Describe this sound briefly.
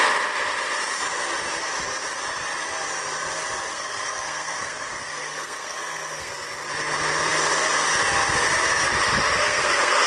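Angle grinder with a thin abrasive cut-off disc started up and cutting through a steel flat bar.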